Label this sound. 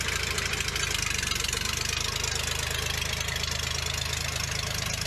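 diesel engine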